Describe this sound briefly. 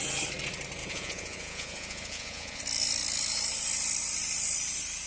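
JCB backhoe loader's diesel engine running, a steady rumble that fades slowly as it falls behind.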